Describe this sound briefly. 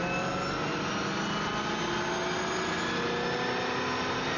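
1978 Mercury Colony Park's 460 big-block V8 pulling the wagon along the highway, heard from inside the cabin.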